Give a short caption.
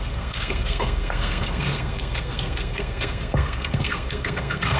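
Close-up crunching and chewing of soft, powdery ice chunks dusted with matcha powder.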